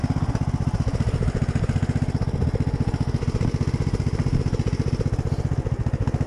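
Engine of an engine-swapped Poulan riding lawn mower running steadily, with an even, rapid pulse of firing strokes.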